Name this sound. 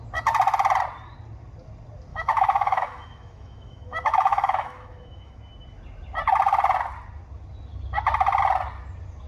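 crane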